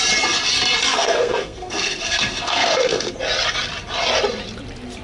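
A metal ladle stirring thin rasam in an aluminium pot, the liquid sloshing and swishing in three bouts as freshly added water is mixed in.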